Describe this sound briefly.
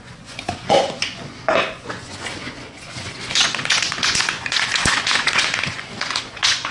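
Aerosol can of etch primer being shaken.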